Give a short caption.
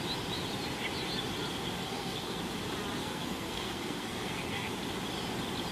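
Steady high insect hum over a low rumbling noise bed.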